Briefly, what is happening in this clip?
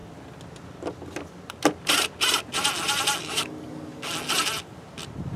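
Cordless DeWalt drill driver whirring in several short runs as it backs out the screws of a plastic engine airbox lid.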